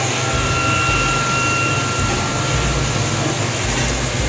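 Steady mechanical hum and hiss of room background noise, with a faint thin whine running through the first few seconds.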